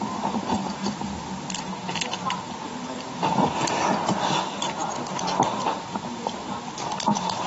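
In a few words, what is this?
lock pick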